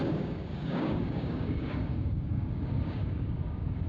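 Airliner taking off, its engines giving a steady low rumble with a broad hiss above it that slowly thins out as the plane draws away.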